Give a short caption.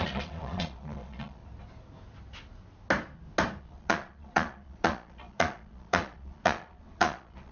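Mallet blows on a joined wooden frame.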